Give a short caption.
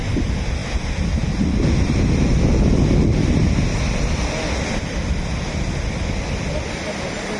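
Water rushing through a weir's open sluice gates and churning over the concrete apron, a steady even wash of noise.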